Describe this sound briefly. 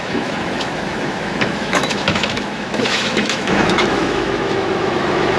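Knocks and clatter of gear on a fishing boat's deck as the crew handle a freshly harpooned swordfish.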